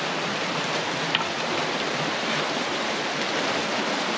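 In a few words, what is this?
river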